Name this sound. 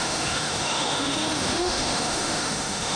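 rowing machine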